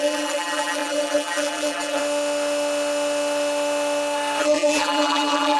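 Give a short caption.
Hydraulic shop press's pump running with a steady whine while a locomotive idler wheel is pressed onto its axle.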